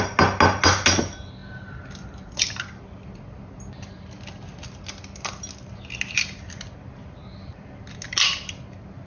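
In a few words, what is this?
food preparation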